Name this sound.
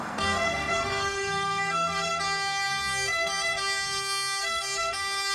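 siren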